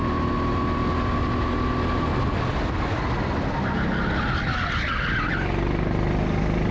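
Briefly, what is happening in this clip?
Go-kart engine running hard, its note holding and gliding through the bends.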